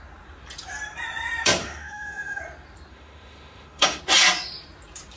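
A rooster crowing once, a drawn-out call of about two seconds. A sharp metallic clink of a ladle against a stainless steel soup pot cuts in midway, and about three and a half seconds in two louder scraping clatters of the ladle in the pot follow.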